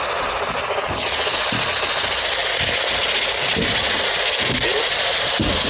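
Spirit box radio sweeping through AM/FM stations, giving a steady hiss of static. A few dull footsteps thump on the stairs, about one every second or two.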